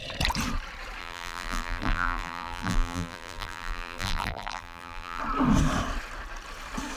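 Seawater splashing, sloshing and gurgling around a camera at the surface beside a boat's dive ladder as a diver climbs out, with a few sharp knocks.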